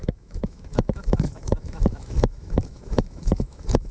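Footsteps of a person jogging over rough ground, a steady run of short thumps about three a second, picked up by a camera strapped to the runner's chest plate carrier.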